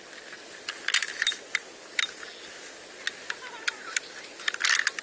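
Sharp metallic clicks and rattles of an M1 carbine being handled after it failed to fire. There is a quick cluster of clicks about a second in, single clicks after it, and another cluster near the end.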